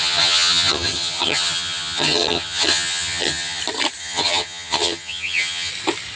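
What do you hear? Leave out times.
Raw pork pieces sizzling in hot oil with onions and garlic in a large metal kadai, with a steel ladle scraping and clicking against the pan as it is stirred.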